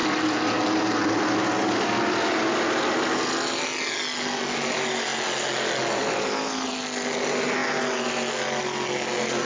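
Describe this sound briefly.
Several short-track stock-car engines at racing speed, the field running under green after a restart. Their pitch rises and falls over and over as cars accelerate off the turns and pass by.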